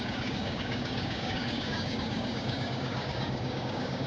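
Passenger train running steadily, a continuous rumble with a low hum underneath.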